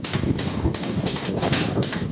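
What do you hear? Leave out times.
CO2-powered broom handle Mauser replica BB pistol firing.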